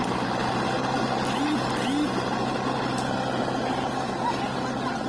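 JCB 3DX backhoe loader's diesel engine running steadily as the machine drives away, its sound fading gradually. A few short arching calls sound over it about one and a half to two and a half seconds in.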